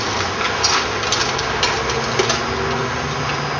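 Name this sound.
armour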